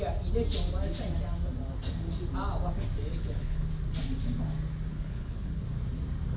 碧雲寺, Hsiao Liouciou Island - in front of the temple
In the square in front of the temple, Traffic Sound
Zoom H2n MS+XY
Pingtung County, Taiwan